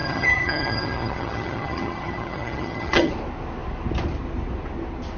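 Diesel railcar's door chime sounding a short two-note tone twice, then the sliding doors closing with a knock about three seconds in, over the railcar's steady hum.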